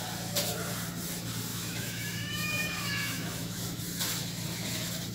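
Soft rubbing of a cloth duster wiping marker ink off a whiteboard, faint over a low steady hum.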